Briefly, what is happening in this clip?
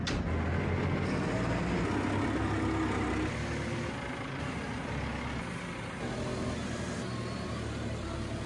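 JCB telehandler's diesel engine running.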